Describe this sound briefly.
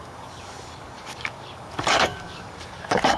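5-ton electric hydraulic log splitter: two sharp wooden knocks.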